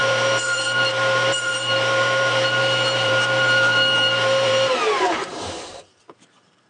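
Table saw running while a board is pushed through it on a crosscut sled, taking repeated passes to clear out a cross-halving notch. About four and a half seconds in, the saw is switched off and its pitch falls as the blade spins down.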